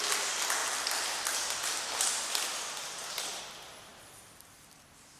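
Audience clapping, fading out about three and a half seconds in.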